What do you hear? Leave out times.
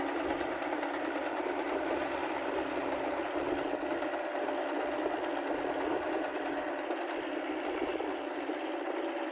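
Massey Ferguson tractor's diesel engine running under load as it pulls a rotary tiller through a flooded paddy on rattling crawler tracks.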